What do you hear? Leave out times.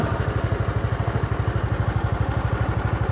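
Honda SES 125 Dylan scooter's single-cylinder four-stroke engine idling steadily.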